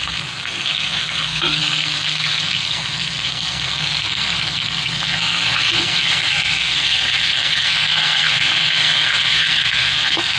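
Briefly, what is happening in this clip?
Flour-coated chicken pieces frying in hot oil in a wok.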